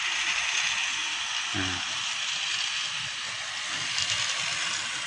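Battery-powered toy trains running on plastic track: a steady whirring of small motors and wheels. A brief vocal sound about two seconds in.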